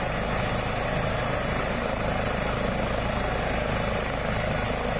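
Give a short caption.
Eurocopter EC135 helicopter running on the ground before takeoff: twin turboshaft engines and spinning main rotor giving a steady, loud rush with a high turbine whine.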